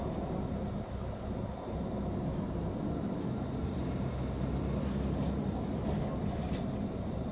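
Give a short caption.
Steady engine and road rumble inside a moving city bus.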